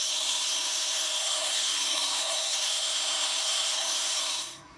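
Angle grinder cutting off small steel tabs on a truck's motor mount: a steady, loud grinding whine that stops abruptly about four and a half seconds in.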